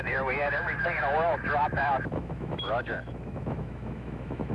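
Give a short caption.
Saturn V rocket roar, a continuous rumbling crackle with a windy, buffeting edge from the microphone.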